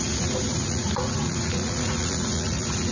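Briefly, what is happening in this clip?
Shredded cabbage, carrots, green beans and pork sizzling in a nonstick wok as a wooden spatula stirs them, with occasional sharp clicks of the spatula against the pan.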